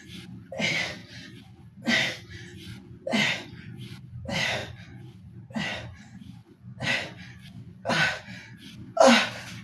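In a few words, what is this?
breathing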